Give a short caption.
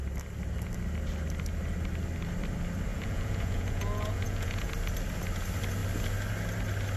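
Four-wheel-drive vehicle driving on a rough, gravelly dirt track, heard from inside: a steady low engine and tyre drone with a constant patter of small rattles and clicks.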